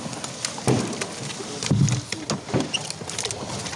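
Irregular knocks, cracks and clicks of a canoe being worked through dry reeds and fallen branches, wood and paddle knocking against the hull, with one louder thump about two seconds in.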